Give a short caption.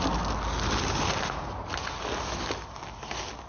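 Plastic wrapping on rolls of wire netting crinkling and crackling as they are handled.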